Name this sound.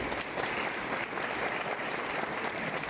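audience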